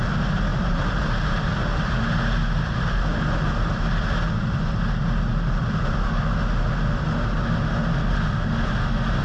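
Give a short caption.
Car driving at a steady speed, heard from inside the cabin: a constant low rumble of engine and road noise with tyre hiss over it, with no changes in pace.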